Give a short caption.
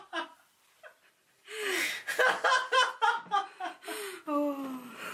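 A woman laughing in rapid bursts, in two bouts with a short pause between them.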